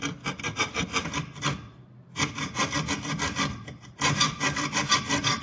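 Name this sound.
hand saw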